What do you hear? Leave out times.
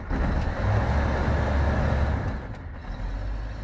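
Ikarus C42 ultralight's engine being started, heard from inside the cockpit.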